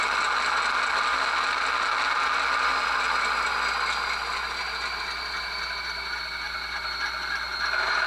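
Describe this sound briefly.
Diesel engine sound of an ALCO 244 prime mover, with a high turbocharger-like whine, played by a QSI sound decoder through the small speaker of an HO-scale locomotive that is standing still.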